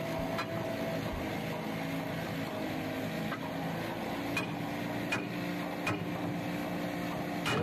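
Hammer striking a steel vacuum plug in a ship's cargo-hold floor to knock it loose: about six sharp metallic knocks with a short ring, roughly a second apart. A steady machinery hum runs underneath.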